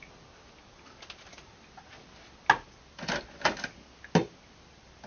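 A handful of sharp plastic clicks and clacks, bunched between about two and a half and four and a half seconds in, as a Keurig single-serve brewer is loaded with a pod and closed.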